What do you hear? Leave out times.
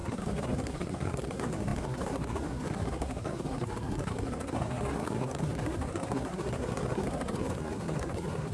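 Helicopter engine and rotor running steadily, a loud, even hum.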